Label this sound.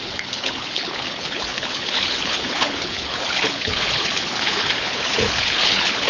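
boat wake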